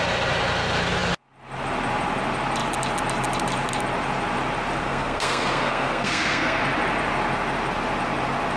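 Steady mechanical rumble that cuts off abruptly about one and a half seconds in, giving way to a quieter steady machinery hum. Two sudden bursts of hiss come midway, the second the loudest, fading over a couple of seconds.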